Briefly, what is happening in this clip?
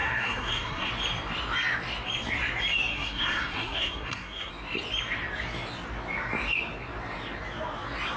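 Several birds calling over and over in short, sharp calls, over a steady low rumble of city traffic.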